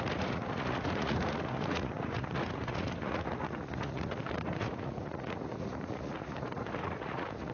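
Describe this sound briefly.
Wind buffeting the microphone at an open carriage window of a moving passenger train, over the steady running noise of the train on the track.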